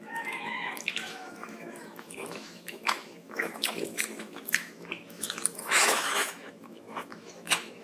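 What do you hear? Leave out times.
Close-miked chewing and biting of rice and curry, with many sharp wet mouth clicks.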